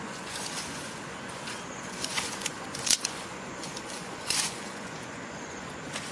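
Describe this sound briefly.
Dry branches and twigs snapping and rustling as they are broken off by hand and gathered, a string of sharp, irregular cracks.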